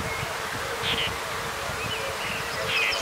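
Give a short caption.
Small birds singing at dusk.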